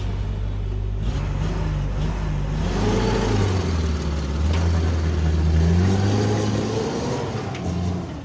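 Small pickup truck's engine, laden with teak logs, running steadily and then revving as it pulls away, its pitch rising and falling twice before fading near the end.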